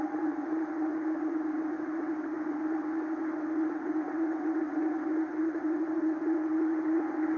session at adhishakti residency - tubular bells on cassette
recording during a rainy week at adhishakti theater arts center - winter 2007-08